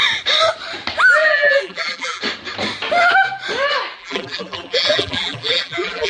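Children laughing and panting breathlessly, with short high cries whose pitch slides up and down.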